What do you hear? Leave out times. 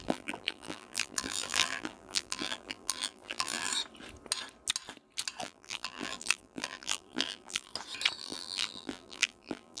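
Close-up crunching and chewing of shredded cabbage and noodles in chili sauce, with a metal fork scraping and clinking against a glazed bowl.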